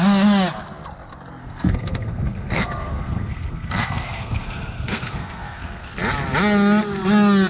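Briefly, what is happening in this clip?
Dirt bike engine revving hard in three bursts, its pitch climbing and falling within each, as the bike is ridden up a dirt trail.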